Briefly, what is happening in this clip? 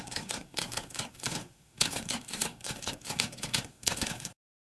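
Typewriter typing.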